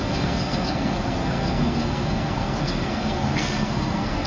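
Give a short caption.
Steady low rumble of a harbour tug's diesel engine working as it pushes a ship. A few short, high bird chirps sound over it.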